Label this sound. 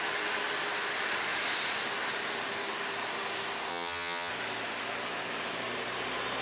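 bus engine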